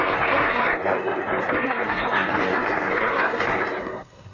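A small group applauding, a dense patter of many hands clapping. It cuts off suddenly about four seconds in, leaving only a low steady hum.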